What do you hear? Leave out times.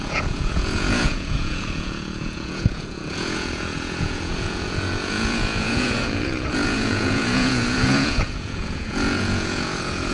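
Enduro dirt bike being ridden over rough trail, its engine revving up and down with the throttle, with clatter from the bike jolting over bumps.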